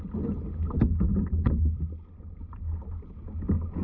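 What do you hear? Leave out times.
Wind buffeting the microphone over water lapping and slapping against a sit-on-top fishing kayak, with irregular knocks as an anchor line is hauled in hand over hand.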